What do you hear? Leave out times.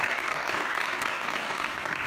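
Audience applauding.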